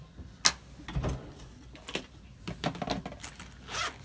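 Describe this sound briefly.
Small clicks, taps and short rustling scrapes from handling an eyeshadow palette and makeup brushes.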